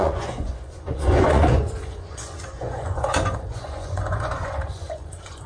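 A kitchen drawer sliding open and shut, with a rattle of its contents. About three seconds in comes a single sharp knock, as a metal utensil goes into a pot.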